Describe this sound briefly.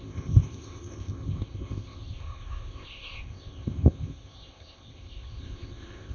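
A flock of chickens clucking and calling continuously. A few low rumbles hit the microphone.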